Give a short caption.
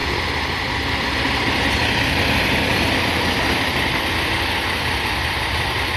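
Moka 14 series diesel railcar running with its engine idling at a station.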